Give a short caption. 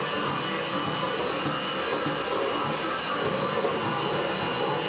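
Amplified blues harmonica played through a cupped corded microphone, a steady dense train-boogie chug, with acoustic guitar strumming along.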